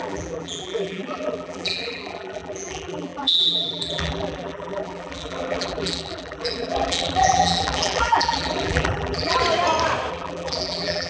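Basketball game on an indoor court: a ball dribbling on the wooden floor, short high sneaker squeaks, and indistinct shouts from players and the bench, echoing in the hall.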